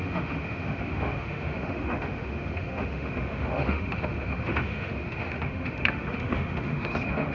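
Small Montgomery escalator running: a steady low rumble from the moving steps and drive, with a steady high whine over it. Light clicks from the steps come and go, with one sharper click about five and a half seconds in.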